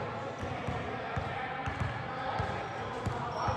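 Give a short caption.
Basketballs bouncing on a gym floor during a pickup game, with players' indistinct voices echoing in the large hall.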